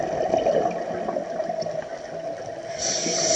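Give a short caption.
Scuba regulator breathing underwater.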